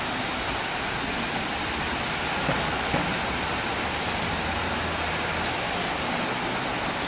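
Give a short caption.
Steady hiss of outdoor street background noise, with a few faint clicks.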